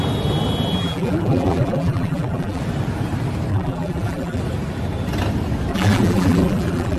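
Motorcycle engines running in a slow parade, a steady mix of engine noise, with one louder surge of engine sound about five and a half seconds in that fades within a second or so.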